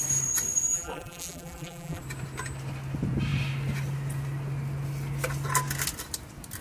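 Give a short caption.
A ratchet with a crow's foot spanner is being forced against a seized fuel vaporizer fitting under a van, which won't undo.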